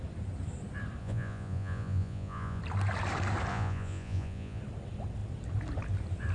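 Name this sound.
water splash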